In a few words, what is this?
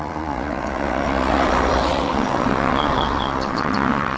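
vehicle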